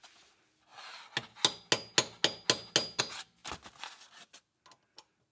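A quick run of about eight sharp metal-on-metal taps, roughly four a second, with a faint ringing, then a few fainter knocks. These are hand tools striking the Vanagon's CV joint and flange as it is worked free.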